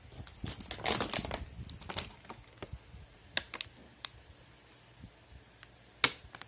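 Clear plastic bag of hand-guard mounting bolts and hardware being handled: crinkling plastic with scattered clicks of the metal parts. There is a denser burst of rustling about half a second in and one sharp click near the end.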